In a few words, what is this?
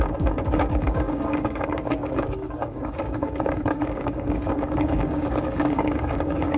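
machine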